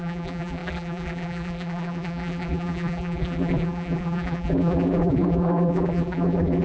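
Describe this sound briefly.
Steady low hum of a marine engine.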